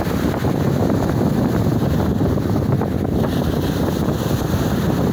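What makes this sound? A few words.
sea waves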